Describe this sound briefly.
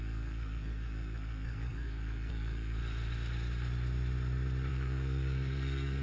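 Honda CBR1100XX Blackbird's inline-four engine running under way. Its note rises and holds.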